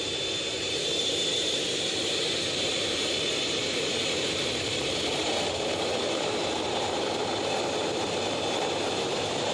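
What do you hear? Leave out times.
Fighter jet engines running, a steady loud rush with a high whine, heard from inside the cockpit while the jet taxis on the carrier deck.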